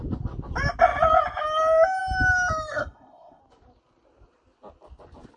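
Rooster crowing once: a full cock-a-doodle-doo starting about half a second in, held for about one and a half seconds in several steps, then trailing off in a short falling tail.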